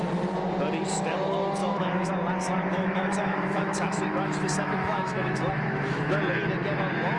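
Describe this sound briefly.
Engines of a pack of banger racing cars running and revving together as they race round a shale oval, several engine notes overlapping and shifting in pitch, with scattered sharp clicks and knocks.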